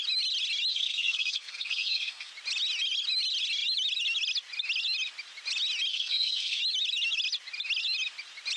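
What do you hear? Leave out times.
Lesser whistling ducks calling.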